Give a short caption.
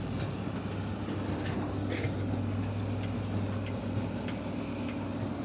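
Terex Finlay J-1160 tracked jaw crusher running under load as it crushes concrete and rubble: a steady low diesel drone over the rattle of broken stone.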